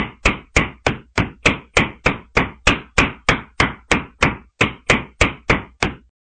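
Rapid, evenly spaced knocks, about three a second, as a short PVC pipe is tapped down into dry soil. They stop about five and a half seconds in.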